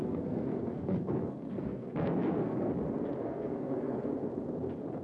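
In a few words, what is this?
explosions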